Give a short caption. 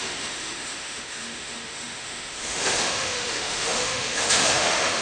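Small 97cc single-cylinder mini bike engine pull-started on choke, catching on the first pull and running steadily.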